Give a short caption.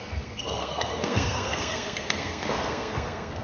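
Badminton doubles rally.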